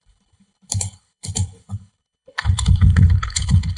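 Computer keyboard keys clicking: a few separate keystrokes, then a quick run of presses starting about two and a half seconds in, as text is deleted with the backspace key.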